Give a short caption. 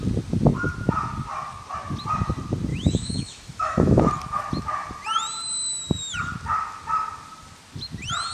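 Shepherd's whistle commands directing a working sheepdog.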